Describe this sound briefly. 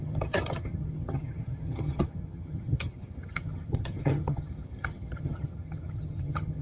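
Protective sun covers being pulled off a boat's chartplotter and instrument displays: a string of separate clicks and light knocks.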